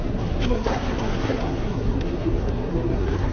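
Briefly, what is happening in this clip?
Steady outdoor rushing noise of wind on the microphone and flowing river water, with a low steady hum underneath.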